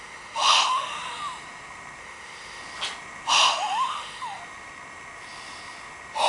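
Forceful breath bursts from a White Crane kung fu practitioner working through the Sanzhan form. Three strong ones come about three seconds apart, each under a second and with a squeezed, sliding pitch, and a short faint one falls between the first two.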